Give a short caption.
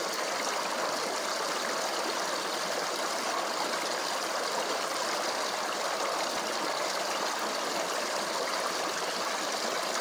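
Steady babbling and rushing of a flowing stream running over rocks.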